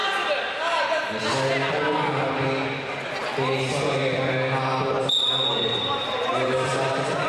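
Overlapping voices calling out in a large hall. A little past halfway, a referee's whistle sounds one steady, shrill blast lasting just over a second.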